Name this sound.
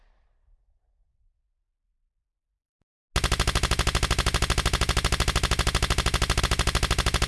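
automatic rifle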